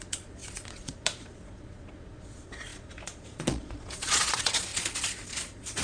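Small taps and clicks of cards being handled. About four seconds in comes a brief burst of crinkling from a foil trading-card pack wrapper.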